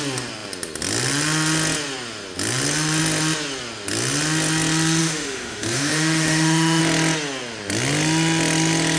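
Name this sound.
brush cutter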